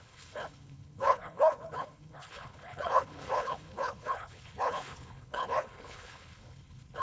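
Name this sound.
dog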